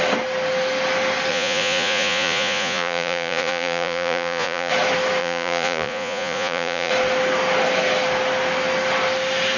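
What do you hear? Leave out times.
Hoover Whirlwind bagless cylinder vacuum cleaner running while its floor head is pushed over carpet: a steady motor whine over the rush of air. A few brief knocks break in along the way.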